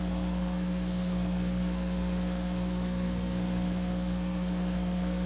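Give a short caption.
Steady electrical hum in the audio line, unchanging throughout, a low buzzy tone with several fainter overtones and faint hiss.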